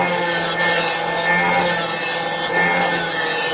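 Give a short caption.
Bench grinder running with a steady hum while a steel mower blade is held against the grinding wheel at a 45-degree angle. It makes a rasping grind in short repeated passes.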